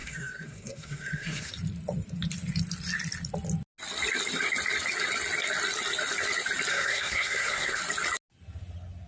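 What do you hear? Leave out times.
Fish frying in hot oil in a pan.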